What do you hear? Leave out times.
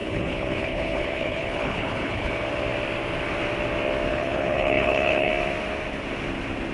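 Motor scooter engine running at a steady cruising speed, with wind and road noise.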